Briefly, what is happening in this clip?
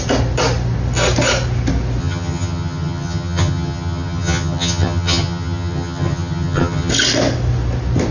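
Handling noises as a rail is pressed onto the top edge of a plastic storage box: scattered short scrapes, rustles and clicks of plastic on plastic, in several brief clusters.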